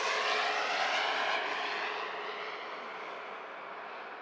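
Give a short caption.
Fokker 50 twin-turboprop passing overhead.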